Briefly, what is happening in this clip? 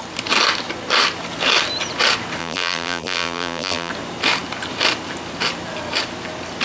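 Kettle-cooked lattice-cut potato chips being bitten and chewed.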